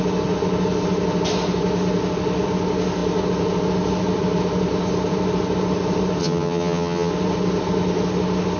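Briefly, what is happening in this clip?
Lenoxx AFO2500 25-litre air fryer oven's circulation fan running on with a steady hum after the oven is switched off: its cool-down run before it shuts itself off. A few faint clicks sound over the hum.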